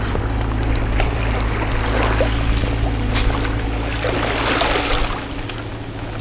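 Shallow seawater sloshing and trickling, swelling about four seconds in, over a steady low hum.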